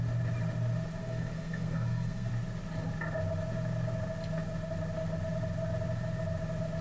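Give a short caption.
Honda Civic Type R rally car's four-cylinder engine idling steadily, heard from inside the cabin.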